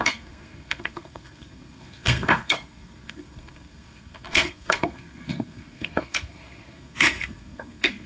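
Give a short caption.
Table knife prying and knocking at a rigid clear plastic package and its snap-on plastic base.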